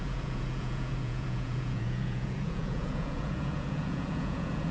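Car engine and road noise heard from inside the cabin while driving slowly through town streets. A steady low engine hum eases off about halfway through.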